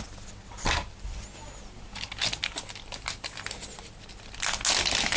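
Small resealable plastic bag holding game cards being handled and pulled open: faint crinkling of thin plastic, densest near the end as the zip seal is pulled apart. Two short rustles come about a second apart at the start.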